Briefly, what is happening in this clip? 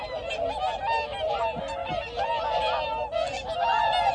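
A large flock of whooper swans calling without a break, many overlapping honking calls.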